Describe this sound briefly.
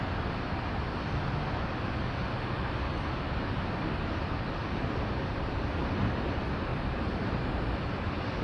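Steady outdoor urban ambience: a continuous rumble and hiss of distant traffic and vehicles.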